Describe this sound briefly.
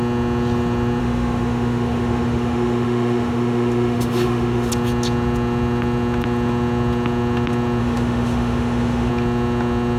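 Steady electrical mains hum with a low buzzing drone. A few faint tennis ball strikes come through now and then.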